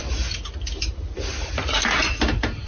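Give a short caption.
Scattered clicks and knocks of hand tools and refrigeration parts being picked up and set down.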